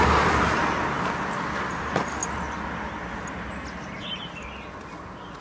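A vehicle passing on the road, loudest at the start and fading away over several seconds, with a single sharp click about two seconds in.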